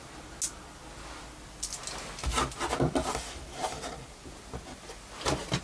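Small metal and plastic parts of a dismantled Bosch circular saw being handled: a sharp click about half a second in, a cluster of clicks and light knocks around the middle, and a couple more clicks near the end.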